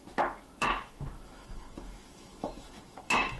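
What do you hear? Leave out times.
Bread dough being pressed and worked out flat by hand on a floured wooden board: soft handling and rubbing noise, broken by a handful of sharp knocks on the wood.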